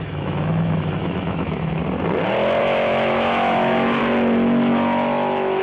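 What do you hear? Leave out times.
Hillclimb truck's engine with sharp throttle strokes.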